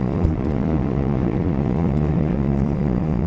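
Airbus A319 cabin noise heard from inside, on approach: a steady rush of jet engine and airflow noise with a steady low hum.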